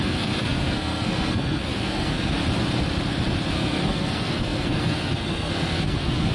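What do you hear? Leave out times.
Wind rushing over the microphone and tyre and road noise from a vehicle driving steadily along a paved road, with a low engine hum underneath.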